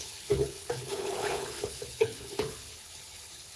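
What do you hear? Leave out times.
Wooden spatula stirring chicken and spiced onion masala frying in oil in a non-stick pot: scraping strokes and sharp knocks of the spatula against the pot over the sizzle.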